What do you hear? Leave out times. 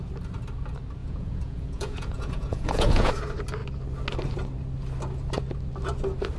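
Handling noise from performers carrying a body across a stage: scattered knocks, clicks and rustles.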